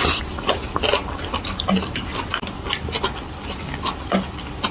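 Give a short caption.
Close-up eating sounds: chewing steamed napa cabbage and meat, with small clicks of a metal fork against the plate.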